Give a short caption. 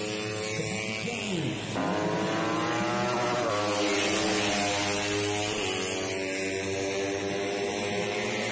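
Racing motorcycle engines revving hard and climbing in pitch through repeated gear changes.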